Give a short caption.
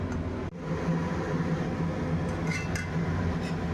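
A metal spoon stirs and scrapes chunks of vegetable in thick masala inside a steel pressure cooker.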